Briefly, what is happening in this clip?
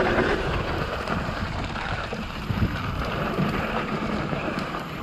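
Santa Cruz Nomad mountain bike riding fast down a dirt singletrack.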